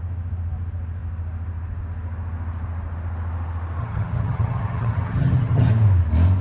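Car running with a steady low rumble. About five seconds in it grows louder, with a low sound that rises and falls in pitch.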